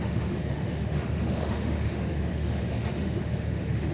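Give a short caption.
Steady low rumble of seashore ambience, even throughout with no distinct events.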